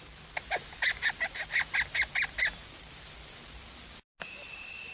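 An animal's rapid series of about ten short, hoarse, honking calls, roughly five a second, lasting a little over two seconds. Near the end comes a single sharp click, followed by a faint steady high whine.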